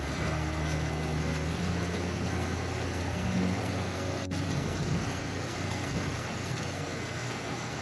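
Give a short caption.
Steady outdoor hiss with a low rumble of traffic underneath.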